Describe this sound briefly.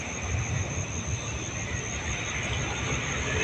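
Distant road traffic on an open highway, a low rumble that swells and fades.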